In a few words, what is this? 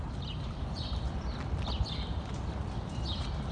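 bird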